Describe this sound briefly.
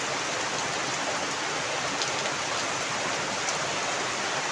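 Heavy rain falling steadily on a flooded yard and foliage: an even hiss of rain on standing water.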